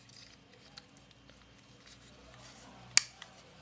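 Small plastic clicks and handling of a white plastic door/window entry alarm unit, with one sharp plastic snap about three seconds in as its battery cover clicks shut over the LR44 button cells.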